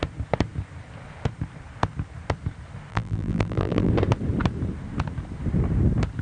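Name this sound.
fireworks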